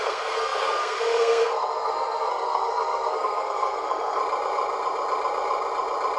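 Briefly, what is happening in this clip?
Amewi Arocs 1:16 RC tipper truck running with a steady, even mechanical hum.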